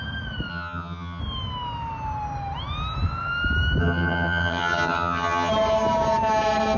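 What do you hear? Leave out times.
Sirens of a fire battalion chief's pickup and a Sutphen fire engine on a run.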